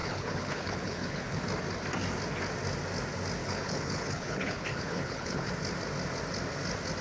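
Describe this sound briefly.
JG100S wheeled mini excavator's diesel engine running steadily under working load, with scattered knocks, scrapes and clatter from the bucket digging into dirt and brush debris.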